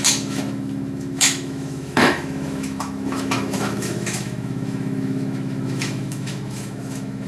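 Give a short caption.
Horse's shod hooves knocking and scraping on a concrete stable floor as its feet are lifted and set down, a string of irregular sharp clacks, several of them loud, over a steady low hum.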